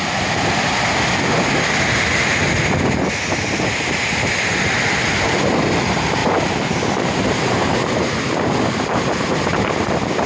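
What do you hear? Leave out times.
Wind gusting and buffeting the microphone over a steady rush of water and spray pouring from the dam.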